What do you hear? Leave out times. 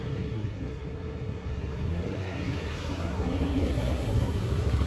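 A car driving past close by on the street.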